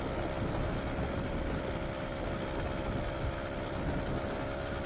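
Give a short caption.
Small motorized bicycle engine running steadily at cruising speed, its hum holding an even pitch, with wind noise on the microphone.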